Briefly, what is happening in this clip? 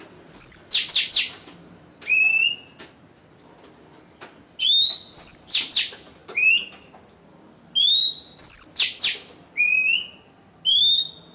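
Female Oriental magpie-robin singing loud, varied whistled phrases.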